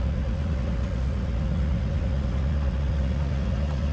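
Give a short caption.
Truck driving along, its engine and road noise heard from inside the cab as a steady low rumble, with a faint steady whine over it.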